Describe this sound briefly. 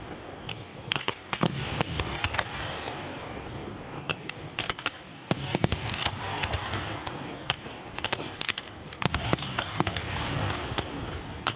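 Aerial fireworks shells bursting.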